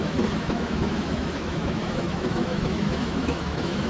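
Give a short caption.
Steady running noise of a moving electric cart.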